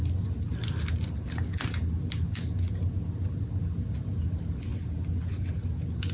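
Scattered light metallic clicks and taps as the threaded end of a beer tap handle is tried against the steel thread gauges on a thread checker stringer.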